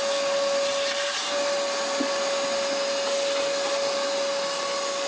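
Shop vac running steadily: a constant motor whine over the rush of air through the hose.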